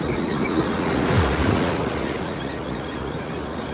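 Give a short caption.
Ocean surf washing up on the beach, with wind on the microphone.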